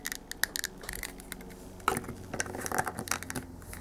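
Plastic action figure and its plastic display base being handled close up: a run of light clicks, taps and scrapes as the figure is fitted onto the base.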